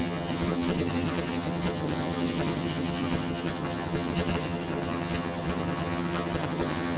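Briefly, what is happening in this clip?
Motorcycle engine running at cruising speed, its note rising and falling slightly with the throttle, under heavy wind noise on the microphone.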